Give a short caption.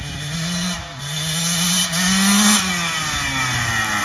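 2022 KTM 150 SX two-stroke dirt bike being ridden hard and coming closer.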